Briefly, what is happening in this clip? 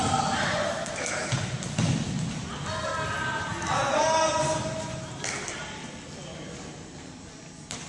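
Players shouting and calling out during a game in a large gymnasium hall, with repeated knocks of a big ball being batted by hand and bouncing on the wooden floor.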